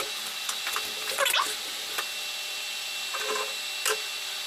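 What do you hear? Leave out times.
Metal shaper being adjusted by hand.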